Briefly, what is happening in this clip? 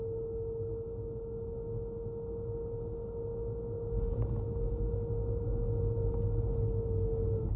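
Inside a moving route bus: steady engine and drivetrain drone over low road rumble, with a strong steady whine.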